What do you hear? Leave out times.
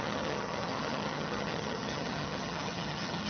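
Freight train of ballast hopper wagons hauled by an electric locomotive passing close by, wheels rumbling and clattering over the rail joints.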